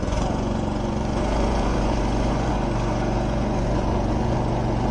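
A go-kart's small engine running as the kart is driven. It picks up revs a little under half a second in, then runs steadily.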